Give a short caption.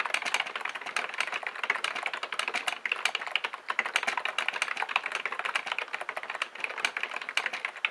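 Fast, continuous typing on a computer keyboard.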